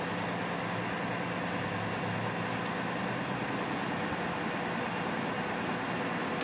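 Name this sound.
tractor engine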